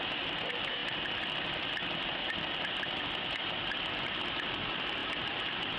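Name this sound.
napkin machine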